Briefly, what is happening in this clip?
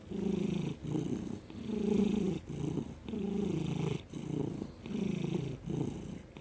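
A ginger domestic cat purring close up while its head is stroked.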